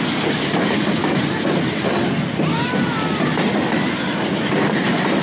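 Canadian Pacific boxcars rolling past close by: a steady rumble of steel wheels on rail, with repeated clacks as the wheels cross rail joints.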